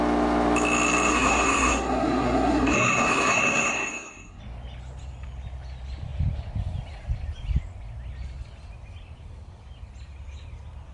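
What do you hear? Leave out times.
Bench grinder running with a steady hum as a forged steel railroad spike is pressed against the wheel in repeated passes, each contact giving a high-pitched ringing grind.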